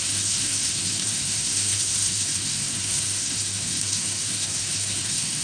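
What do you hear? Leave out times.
Chicken thighs and steaks sizzling on a ridged grill plate, a steady crackling hiss of frying meat.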